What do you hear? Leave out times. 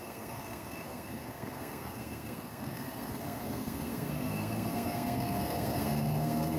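ScotRail Class 320 electric multiple unit pulling away and passing close by, its traction motor whine climbing in pitch and getting louder as it speeds up, over the rumble of the wheels on the rails.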